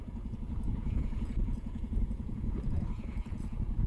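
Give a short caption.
A small boat's engine running steadily at low speed with a rapid, even putter, pushing the boat along while trolling a lure.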